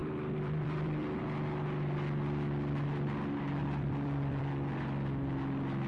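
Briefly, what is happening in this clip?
Avro Lancaster bomber's four piston engines running in a steady drone.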